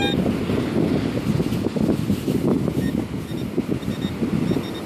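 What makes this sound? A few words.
metal detector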